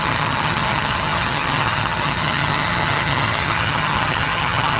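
Electric heat gun blowing steadily, its fan and motor giving a constant whoosh with a low hum, while heating heat-shrink tubing over soldered fuel pump wire joints.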